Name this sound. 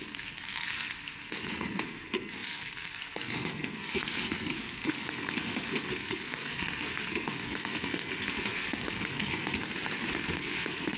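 fireworks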